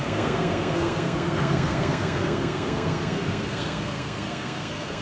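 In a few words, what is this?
factory machinery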